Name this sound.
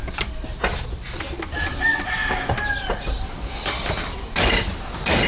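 rooster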